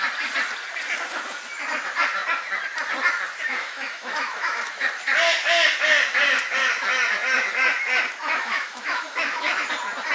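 A flock of farmyard birds calling: many short, repeated calls overlapping in a steady chatter, loudest around the middle.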